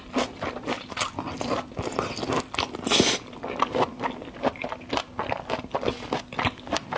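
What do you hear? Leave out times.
Close-miked crunching and chewing of a shell-on marinated prawn: a dense, uneven run of short crunches with louder bites scattered through.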